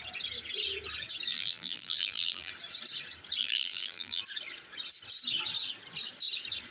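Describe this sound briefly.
A flock of budgerigars chirping continuously, many birds calling over one another in a dense, unbroken chatter.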